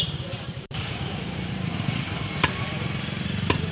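A butcher's cleaver chopping beef on a wooden tree-stump block: two sharp chops about a second apart in the second half, over a steady low hum.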